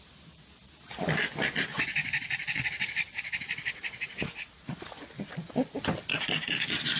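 Pug panting in quick, even breaths, starting about a second in and cutting off suddenly near the end.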